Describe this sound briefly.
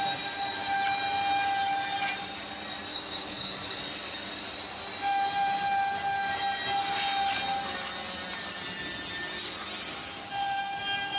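A Ginchoor 1325 CNC router carving a wooden board: a steady high hiss from the spindle cutting.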